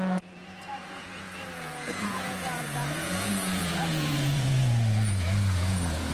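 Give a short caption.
Small rally hatchbacks' engines revving hard through the gears. The pitch climbs on each burst of throttle and drops sharply as the car brakes and shifts down, several times over.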